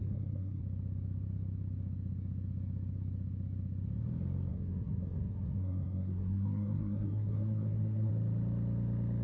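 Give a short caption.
The 2014 Ford Taurus SHO's twin-turbo 3.5 L EcoBoost V6 is running on its current exhaust, mufflers cut off.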